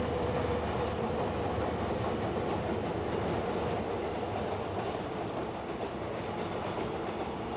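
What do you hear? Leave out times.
Diesel-hauled freight train of container wagons crossing a steel girder bridge: a steady rumble with wheels clacking over the rail joints.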